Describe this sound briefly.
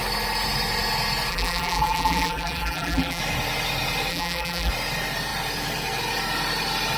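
Suzuki M16A 1.6-litre inline-four petrol engine idling steadily, heard up close under the open bonnet.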